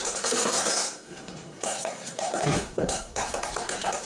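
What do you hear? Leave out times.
Metal cutlery stirring and scraping a thick sauce of mayonnaise, mustard and ketchup in a stainless steel mixing bowl, in quick, irregular clinks against the metal.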